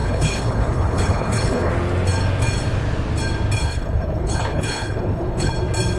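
Level-crossing warning bell of the classic type ringing in rapid repeated strokes, two to three a second, warning that a train is coming as the barriers start to lower. A steady low rumble runs underneath.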